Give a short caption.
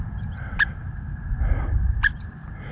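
Falconry radio telemetry receiver beeping with the pulses from a hawk's transmitter.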